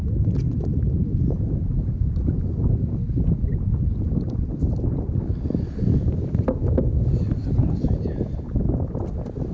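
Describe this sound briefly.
Wind buffeting the microphone on an open boat at sea: a loud, continuous low rumble that gusts and chops unevenly, with a few short clicks.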